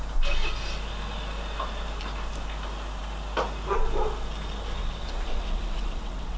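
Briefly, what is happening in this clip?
A few light clicks and taps from a paintbrush being dipped and tapped against the watercolour palette and water pot, over a low steady hum.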